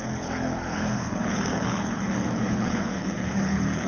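Engines of several Pure Stock race cars running as they circle a dirt oval, a dense blend of engine notes that grows louder about a second in as the cars come closer.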